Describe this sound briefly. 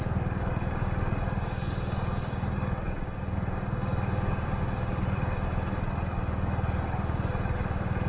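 Steady rumble of road traffic and a vehicle's engine and tyres while driving through city streets. Horns honk over it.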